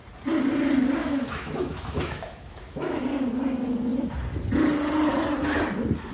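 Dogs growling in play while tugging at a toy: three long, low growls of about a second each, starting about half a second in, in the middle and about four and a half seconds in.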